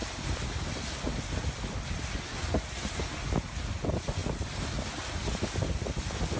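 Wind buffeting a phone's microphone in heavy low gusts over the rush of a boat's bow wave breaking along the hull.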